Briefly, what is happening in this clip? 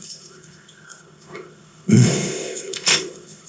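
A woman's short breathy grunt, falling in pitch.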